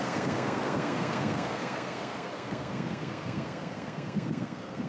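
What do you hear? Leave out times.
Ocean surf breaking and washing up a sandy beach, a steady rushing, with some wind buffeting the microphone.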